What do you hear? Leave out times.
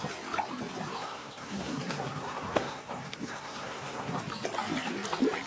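Shallow, muddy pond water splashing and sloshing as large koi thrash and are guided by hand into an inflatable pool, a continuous jumble of small splashes.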